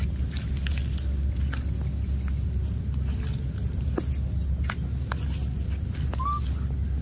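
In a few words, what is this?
dry leaves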